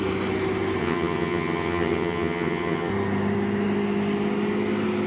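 Hino truck's diesel engine running at a steady low speed while pulling a trailer heavily loaded with steel beams, a loud even drone that holds one pitch.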